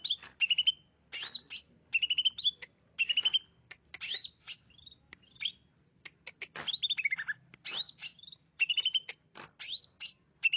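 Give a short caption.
Green leafbird (cucak ijo) singing.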